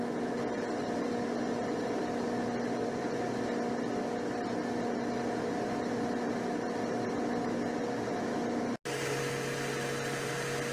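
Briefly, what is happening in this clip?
Vertical milling machine running with an end mill cutting along the edge of a cast-iron straight edge casting: a steady spindle and motor hum with cutting noise.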